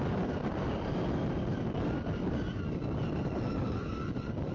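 Heavy wind buffeting on the microphone, loud and steady, over the turbocharged 1JZ-GTE straight-six of a Holden VB Commodore running as the car edges forward.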